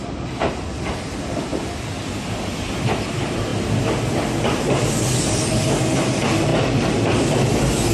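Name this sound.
train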